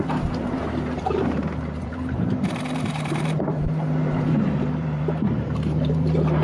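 Whale-watching boat's engine idling with a steady low hum, with a few sharp knocks along the way.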